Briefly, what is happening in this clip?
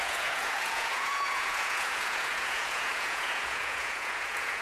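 Audience applauding, starting suddenly and holding steady.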